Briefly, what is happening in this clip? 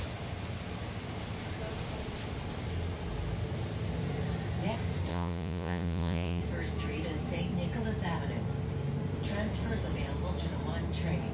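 Cabin noise inside a 2020 Nova Bus LFS hybrid-electric city bus pulling away from a stop and riding.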